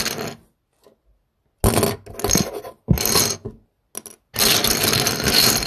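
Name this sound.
LEGO bricks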